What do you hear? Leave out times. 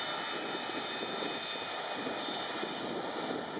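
Boeing 757's twin turbofan engines running as the jet rolls along the runway.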